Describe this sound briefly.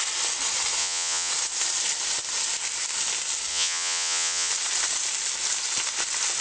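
Salmon pieces and sea bass fillets frying in hot olive oil in a cast iron skillet, the sea bass skin side down, with a steady sizzling hiss.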